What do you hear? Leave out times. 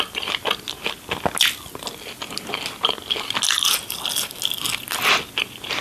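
Close-miked biting and chewing of baked naan, its crisp crust crunching, with many sharp wet mouth clicks.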